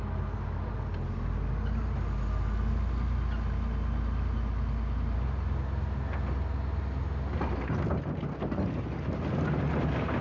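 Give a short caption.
Heavy diesel earthmoving machines, a bulldozer and a tracked excavator, running with a steady low drone while moving riprap rock.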